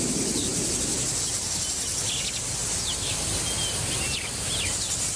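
Grassland ambience: a steady high insect hum with many short bird chirps scattered through it, over a low steady rumble.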